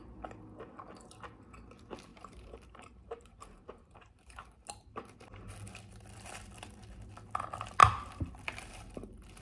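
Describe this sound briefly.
Chalk being bitten and chewed close to the microphone: a continuous run of sharp, dry crunches at uneven spacing.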